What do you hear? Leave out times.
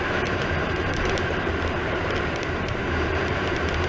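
Steady rush of wind over the camera and wheels rolling on asphalt, moving at speed down a paved road, with no breaks.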